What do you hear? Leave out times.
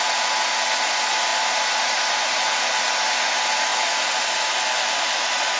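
Hand-held hair dryer running on high heat, a steady rush of air with a motor whine.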